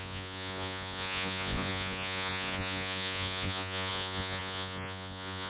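Dry fallen leaves rustling and crunching as young puppies scamper and tumble through them, with scattered small crackles; loudest in the middle.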